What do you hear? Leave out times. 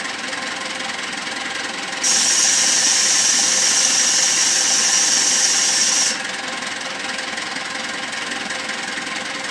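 SYZG wheel loader's diesel engine running steadily while under test after a service.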